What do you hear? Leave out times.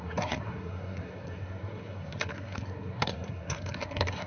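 Small metal bicycle parts, brake arms and headset spacers, clinking and clicking against one another as they are handled and washed in a bucket of soapy water, with frequent sharp clinks over a steady low hum.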